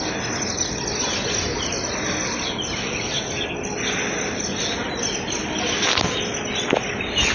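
Outdoor ambience: steady high insect chirring with faint, scattered bird chirps. Two sharp clicks come about two-thirds of the way in, under a second apart.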